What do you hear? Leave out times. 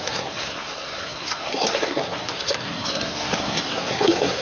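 Small waves lapping and splashing at the water's edge in uneven surges.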